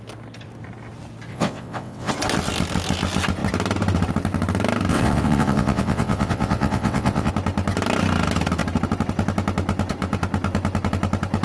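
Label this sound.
motorcycle engine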